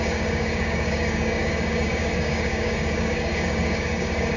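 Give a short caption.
A steady, unchanging mechanical hum with several fixed tones, over an even hiss.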